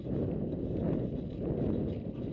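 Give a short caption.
Mountain bike riding fast down a dirt trail: wind buffeting the camera microphone as a loud, dense rumble, with the rattle of the bike and its tyres over rough ground.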